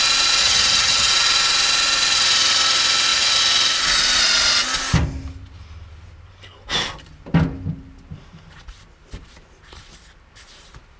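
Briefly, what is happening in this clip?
Ryobi cordless drill spinning a small wire wheel inside a steel cradle-mount sleeve, scouring out leftover glue and plastic.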